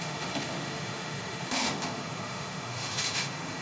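Cookware and utensils being handled while frying in a kitchen: one sharp clack about two seconds in and a couple of lighter clicks near the end, over a steady background hum.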